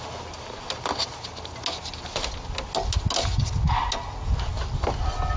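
Scattered clicks and knocks of a tool and metal engine parts as the serpentine belt tensioner is levered down and the belt is worked onto the pulleys; a low rumble comes in about halfway through.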